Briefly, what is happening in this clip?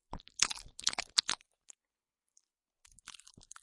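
Intense close-miked ASMR ear-eating mouth sounds: wet, crackling mouth clicks made right against a binaural microphone's ear.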